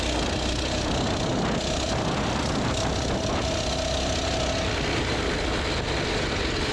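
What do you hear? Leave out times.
Pit bike engine running as the bike is ridden through snow, its note rising and falling with the throttle.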